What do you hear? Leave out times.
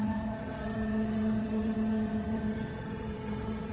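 C/Z purlin roll forming machine running: a steady mechanical hum with a strong low tone, its level swelling and easing.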